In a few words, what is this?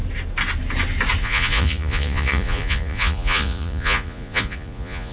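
crib hardware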